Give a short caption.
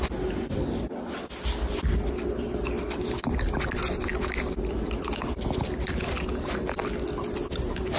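A small Havanese dog chewing and biting bone marrow treats: irregular small smacks and crunches, with a few sharper bites, over a faint steady hum.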